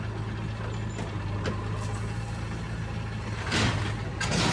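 JCB 3DX backhoe loader's diesel engine running steadily as the machine works, with several sharp knocks and clanks from the swinging arm and bucket over the last second and a half.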